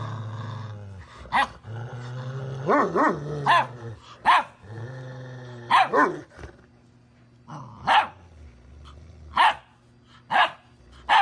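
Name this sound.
dog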